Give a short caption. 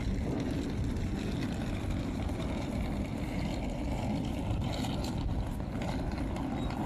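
City street ambience: a steady low rumble of traffic.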